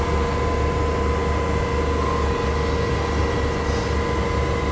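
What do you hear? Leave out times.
Steady machinery hum and low rumble in a subway station, with one steady humming tone and its overtones.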